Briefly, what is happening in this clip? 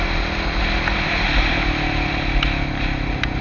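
ATV engine running as it is ridden, its pitch rising and falling with the throttle.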